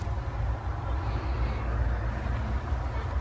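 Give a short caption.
Small paint roller rolling wet paint over a sheet-metal cabinet panel, under a steady low rumble.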